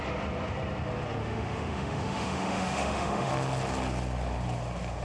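Twin radial piston engines of a Catalina flying boat running at high takeoff power, a deep, steady propeller drone that swells about three seconds in and eases near the end.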